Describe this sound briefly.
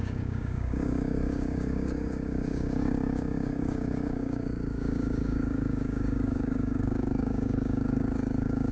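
2018 Honda CRF250L single-cylinder four-stroke engine running steadily under way. The pitch holds mostly level, with brief changes in revs a couple of times.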